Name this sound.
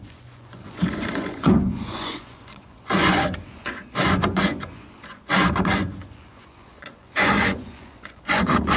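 chainsaw file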